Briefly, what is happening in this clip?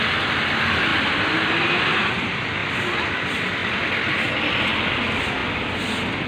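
Steady noise of busy road traffic, cars and jeepneys driving past close by.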